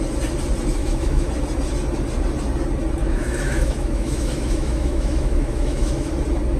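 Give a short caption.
A steady low rumble of background noise.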